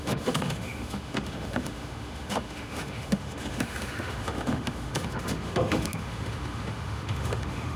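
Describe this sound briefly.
A pleated cabin air filter being pushed and worked into its plastic housing under a BMW X4's cowl: scattered plastic clicks and knocks.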